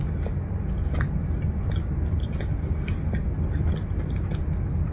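Close-miked chewing of a mouthful of burger: small wet mouth clicks and smacks at irregular intervals, over a steady low hum.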